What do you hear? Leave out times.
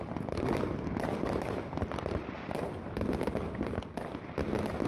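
Many fireworks and firecrackers going off in quick succession: a dense, unbroken barrage of bangs and crackles.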